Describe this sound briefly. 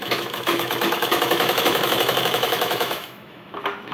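Sewing machine stitching lace onto fabric.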